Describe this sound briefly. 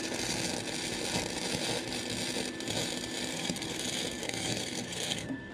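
Flux-core wire-feed welder arc crackling and sizzling.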